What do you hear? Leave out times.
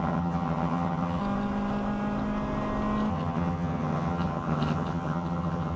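Peugeot 205 rally car's engine heard from inside the cabin, worked hard at high revs with quick gear changes.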